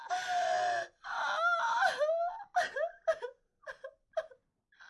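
A woman wailing in long, high-pitched cries, then breaking into a string of short sobbing gasps.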